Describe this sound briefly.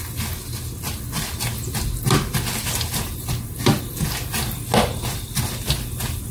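Metal utensil stirring dried chiles de árbol in hot oil in a nonstick frying pan: about eight irregular sharp clicks as it knocks against the pan, over a faint sizzle of the chiles frying.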